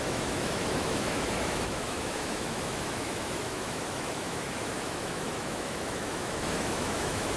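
Steady rushing roar of sea surf breaking on the beach, an unbroken wash of noise that eases a little in the middle.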